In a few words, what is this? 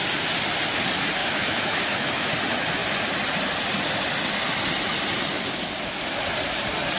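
fountain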